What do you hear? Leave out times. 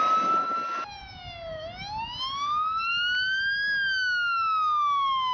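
Fire truck sirens.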